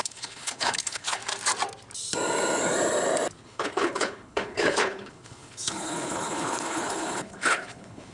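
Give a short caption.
Lumps of charcoal knocking and clinking as they are handled and set into a small metal camp grill, in clusters of sharp knocks.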